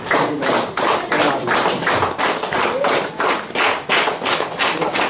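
A group of people clapping together in a steady rhythm, about four claps a second.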